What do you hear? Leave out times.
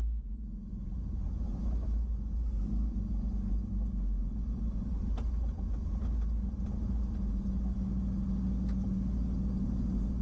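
Rollback tow truck's engine and road noise heard from inside the cab while driving: a steady low rumble with a droning hum.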